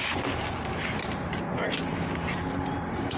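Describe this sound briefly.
A soft tackle crate being handled in a kayak's plastic crate: rustling and a few sharp, short clicks and knocks of its clips and fittings, over a steady low hum.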